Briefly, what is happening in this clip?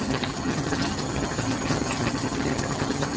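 Coconut-milk red curry with jackfruit and spinach bubbling at a steady simmer in a wok.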